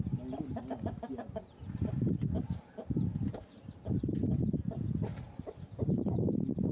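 Chickens clucking on and off in short runs of low calls.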